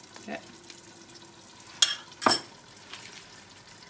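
Metal spoon scraping blended okra out of a bowl onto rice in a stainless steel pot, with two sharp clinks of the spoon about half a second apart near the middle.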